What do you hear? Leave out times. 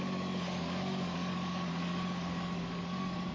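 Snowmobile engine running steadily at idle just after starting.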